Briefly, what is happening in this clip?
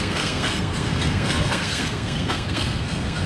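Long freight train of open-top high-sided wagons rolling past close by: steady loud rumble of steel wheels on the rails with a continuous clickety-clack.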